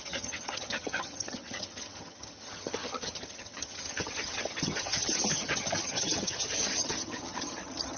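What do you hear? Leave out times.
A husky panting close up, with rustling and clicks as the dogs brush past.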